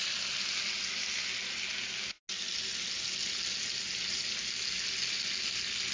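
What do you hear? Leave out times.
Steaks sizzling as they fry in hot fat in a pan with garlic cloves and rosemary: a steady, even hiss.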